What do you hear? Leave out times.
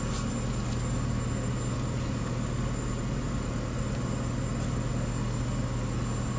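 Steady mechanical hum with a thin high-pitched whine, from a machine running in the background, like a fan or ventilation unit.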